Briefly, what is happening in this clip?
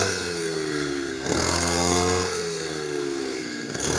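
Petrol brush cutter with a wheat-harvesting blade.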